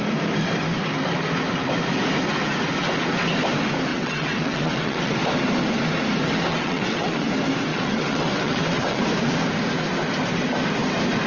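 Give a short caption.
A freight train of Hbbillns covered sliding-wall wagons rolling past close by: a loud, steady rumble of steel wheels on the rails.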